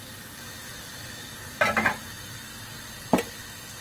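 A few clinks and knocks of cookware as a small wok is handled on a gas stove: a short cluster about two seconds in and one sharp click a little later, over a low steady hiss.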